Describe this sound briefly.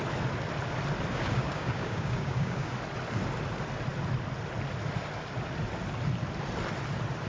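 Strong wind buffeting the microphone with a low rumble, over choppy lake waves washing steadily.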